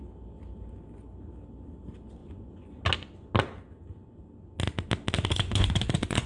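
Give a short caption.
A deck of playing cards being shuffled by hand.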